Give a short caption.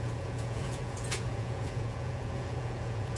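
Light clinks and taps now and then, about a dozen in all, the kind a macaw's beak and feet make against stainless steel bowls on its perch stand, over a steady low machine hum.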